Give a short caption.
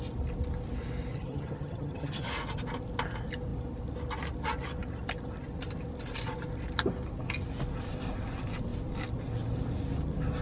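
Steady low hum of a car cabin with its engine idling, with scattered small clicks, crunches and rustles from chewing fried food and handling a food tray.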